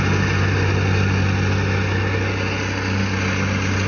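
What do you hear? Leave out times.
Petrol plate compactor's small engine running steadily at working speed as the plate vibrates over sand.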